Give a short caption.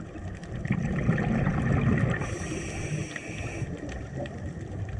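Scuba diver breathing through a regulator underwater, four breaths.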